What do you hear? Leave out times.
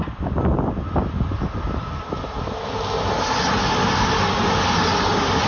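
A pair of CrossCountry Voyager diesel-electric multiple units passing through the station.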